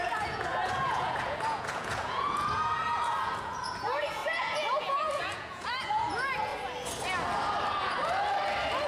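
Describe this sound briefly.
Sounds of a basketball game in a large gym: a basketball bouncing on the hardwood floor, sneakers squeaking as players cut and run, and spectators talking and calling out, all echoing in the hall.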